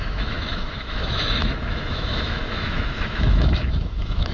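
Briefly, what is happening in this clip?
Wind buffeting the camera's microphone over sea water sloshing and the splashes of paddle strokes from a stand-up paddleboard.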